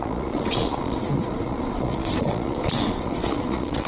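Magic: The Gathering trading cards being flipped and slid one past another by hand: a handful of short snaps and swishes, the loudest about three seconds in and near the end.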